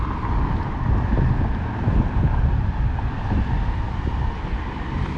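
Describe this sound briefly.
Wind buffeting the microphone with a steady rumble, over road traffic passing on the street.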